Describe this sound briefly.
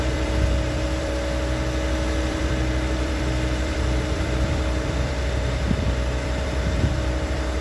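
Bobcat T66 compact track loader's diesel engine running steadily, with a constant hum, as the machine lowers a heavy oak log onto a trailer.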